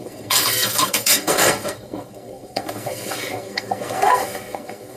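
Metal ladle stirring simmering dal in a metal pan, scraping and clinking against the pan. The knocks cluster about half a second to two seconds in, and again from about three seconds, with a sharp clink near the end.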